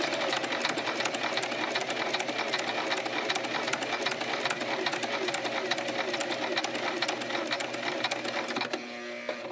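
Singer electric sewing machine stitching, its needle running in a fast, steady stream of strokes. It briefly eases off about nine seconds in, then runs on and stops suddenly near the end.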